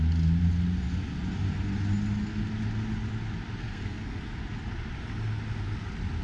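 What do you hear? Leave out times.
Street traffic: running engines of vehicles going by, a low hum throughout.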